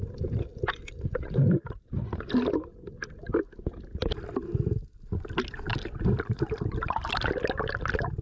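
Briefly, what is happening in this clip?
Water gurgling and sloshing around the camera, with a low rumble and many scattered clicks and knocks.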